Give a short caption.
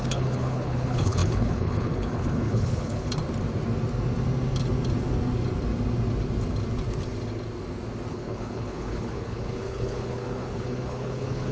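Cabin sound of a Suzuki Forenza-type compact car on the move: the four-cylinder engine drones at a steady pitch over road and tyre noise.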